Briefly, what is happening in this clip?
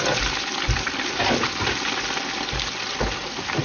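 A few light clicks as sliced onion is handled.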